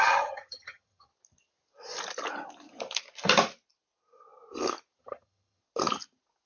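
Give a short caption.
Close-miked mukbang eating sounds: slurping perilla-seed sujebi broth and chewing the soft dough flakes.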